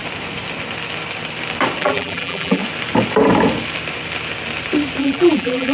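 Food sizzling steadily as it fries in a pan, with a few sharp knocks and clinks of kitchen utensils two to three and a half seconds in.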